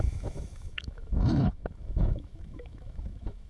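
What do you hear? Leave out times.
Scuba diver breathing through a regulator underwater.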